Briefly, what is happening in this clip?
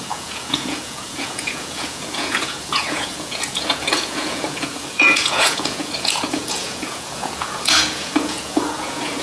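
Close-miked eating of spicy balut: chewing, lip smacks and slurps of sauce from a wooden spoon, with the spoon clicking against a cast-iron sizzling plate.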